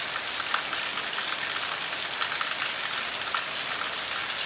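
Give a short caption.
Heavy rain falling steadily on trees and the ground: a dense, even hiss of countless drops that does not let up.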